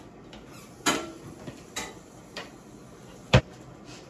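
Kitchen utensil clinking and knocking against a mixing bowl a few times, about a second apart, with one heavy thump about three and a half seconds in.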